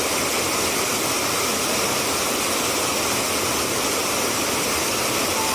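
Mountain stream rushing through a white-water rapid between boulders, a steady, even roar of tumbling water.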